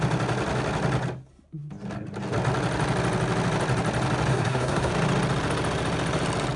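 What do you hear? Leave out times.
Overlocker stitching along a folded fabric edge in runs.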